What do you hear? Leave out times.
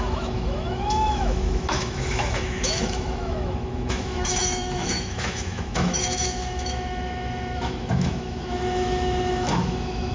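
Automated robotic feeding and forming cell cycling.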